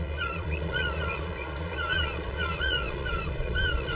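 A flock of gulls calling around a fishing trawler: short, harsh calls, about two a second, over a steady low rumble.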